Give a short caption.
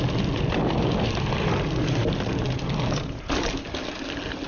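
Voodoo Bizango 29er hardtail mountain bike riding over a wooden boardwalk, wooden steps and a dirt trail, heard from a chest-mounted action camera.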